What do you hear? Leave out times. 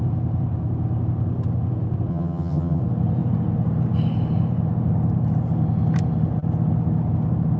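Vehicle engine and road noise heard from inside the cab while driving.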